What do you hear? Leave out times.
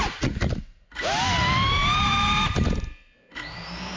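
FPV quadcopter's brushless motors and propellers whining, the pitch rising and falling with the throttle.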